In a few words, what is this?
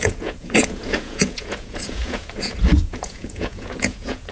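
cookie chewing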